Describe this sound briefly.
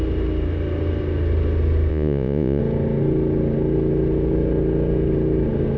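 Side-by-side UTV engine running under changing throttle while driving, its pitch shifting down and back up several times.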